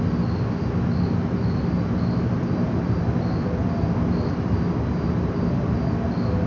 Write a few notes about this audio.
i a way these morning prayers represent soundmarks that are to be listened to at regular daily times all over the city. especially early in the morning there it is a good moment to choose to listen to the sound of the city, where the cultural and achitectural soundscape lighten up audibly the surrounding whereIn the soundlevel of traffic yet is pretty low... this recording was made at 03:30 in the morning and the prayers started at 03:34 ( 2 X neumann KM184 + sounddevice 722 - AB)